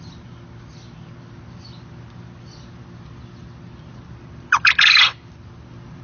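Male Coturnix quail crowing once about four and a half seconds in: a loud, short call of two quick notes run into a longer one. Faint high chirps and a steady low hum sit underneath.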